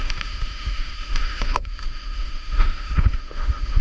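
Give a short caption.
Running footsteps in boots on a wet dirt trail.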